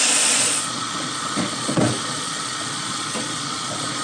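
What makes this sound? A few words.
water tap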